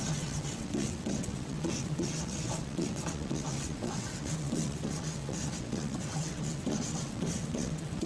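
Marker pen writing on a large sheet of chart paper pinned to a wall: a quiet run of many short, irregular pen strokes as the letters are written.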